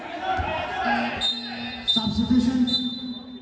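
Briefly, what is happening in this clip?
Basketball dribbled on a hardwood gym floor.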